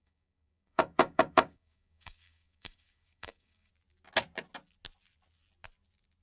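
Four quick knocks on a wooden door about half a second in, then a few single footsteps and a rattle of clicks from the handle and latch as the door is opened.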